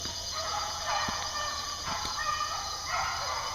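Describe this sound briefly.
A pack of beagles baying on a rabbit's trail, several overlapping voices giving tongue together, faint and carrying through the woods; the steady chorus means the hounds are on the scent and running the rabbit.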